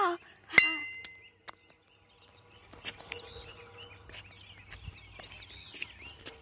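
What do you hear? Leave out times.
A short cry.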